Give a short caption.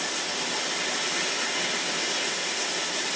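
A few sharp metal clicks and knocks as a bracket is worked off a pressed-steel toy truck.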